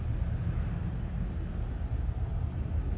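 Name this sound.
jet airliner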